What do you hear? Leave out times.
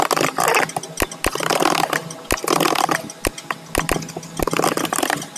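Fast-forwarded computer keyboard typing and mouse clicks, sped up into a rapid chatter of keystrokes.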